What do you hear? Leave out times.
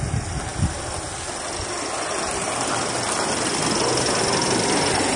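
Live-steam Gauge 1 model of a BR Standard tank locomotive running past with its train.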